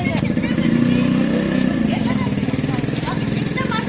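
A small engine running steadily with a fast, even pulse, growing louder about a second in.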